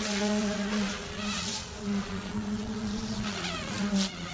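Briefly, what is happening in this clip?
OMPHOBBY M2 electric RC helicopter in flight, its rotors and motor giving a steady buzzing whine.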